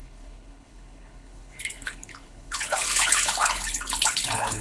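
Water splashing and sloshing in a hydro-dipping tank as a part is dipped through the floating carbon-fibre film and lifted out, water running off it. It starts about two seconds in and grows fuller a second later.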